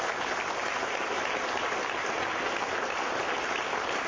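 Loud audience applause, many hands clapping at once.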